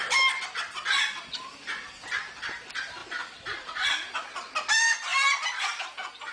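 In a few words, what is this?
chicken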